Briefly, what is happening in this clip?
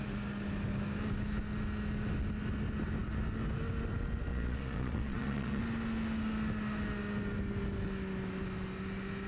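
Sport motorcycle engine heard onboard, held in third gear.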